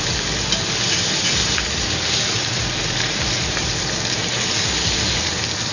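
Sheepshead fillet sizzling steadily in hot olive oil and butter in a stainless steel frying pan just after being flipped, a constant hiss with a few small pops.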